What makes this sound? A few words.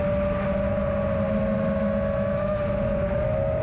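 drone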